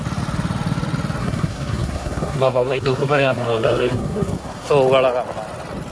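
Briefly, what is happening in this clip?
Motorcycle engine running steadily as it rides along a road.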